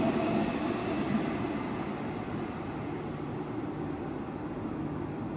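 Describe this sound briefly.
Athens Metro train pulling out of an underground station: rumbling wheels under an electric whine that rises in pitch as it accelerates.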